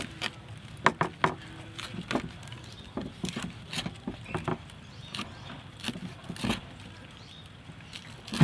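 Cleaver chopping squid on a wooden cutting board: a string of sharp knocks as the blade strikes the board, irregular, about one or two a second with short pauses.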